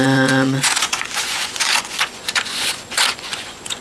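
Scissors cutting through a sheet of paper in a run of repeated snips, about two to three a second, after a brief held hum from a voice at the start.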